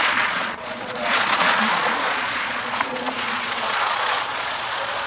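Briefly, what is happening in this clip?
A sit-ski's edges carving and scraping over hard snow through giant slalom turns.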